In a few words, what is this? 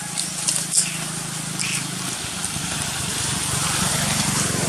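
engine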